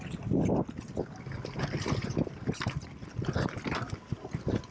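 Mountain bike riding fast down a dirt forest trail: tyres on dirt, with rapid irregular knocks and rattles from the bike over roots and bumps.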